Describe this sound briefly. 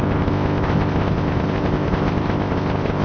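Ford Falcon XD Group C touring car's V8 under race load, heard from the front bumper through heavy wind and road roar. The engine note climbs and falls with gear changes and corners.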